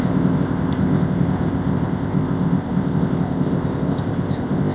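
Steady low rumble of a jet airliner's engines and rushing air, heard inside the passenger cabin during the descent to land.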